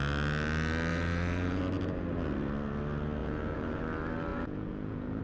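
Motorcycle engine with a loud aftermarket exhaust, revving hard at speed; its pitch shifts about two and a half seconds in, and the exhaust is really loud.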